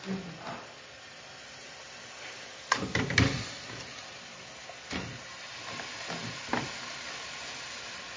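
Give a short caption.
Raw chicken pieces being handled in an aluminium pot on the stove.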